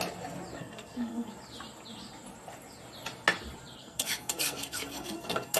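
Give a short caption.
Steel ladle stirring chicken pieces in thick curry inside a pressure cooker pot, scraping and knocking against the metal sides.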